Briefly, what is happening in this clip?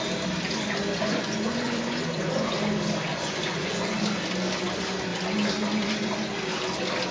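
Aquarium water bubbling and splashing steadily from the tank's aeration or filter return, with a low hum underneath.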